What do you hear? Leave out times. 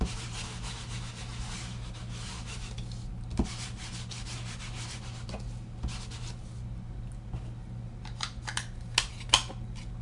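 Distress ink pad rubbed back and forth directly across a paper shipping tag, a steady dry scraping.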